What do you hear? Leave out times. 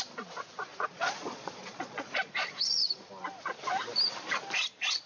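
Baby macaque giving short, high-pitched squeals while an adult macaque handles it, mixed with rustling of dry leaves as the two move on the ground.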